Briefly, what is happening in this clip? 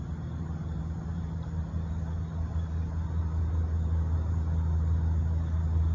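A low, steady rumble with a hum, growing gradually louder.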